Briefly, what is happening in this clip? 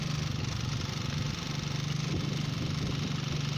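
Motorcycle engine running steadily while riding along a paved road.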